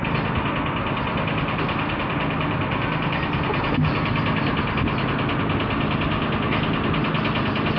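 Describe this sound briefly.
A cat purring close to the microphone: a steady, even rumble broken by a few soft knocks.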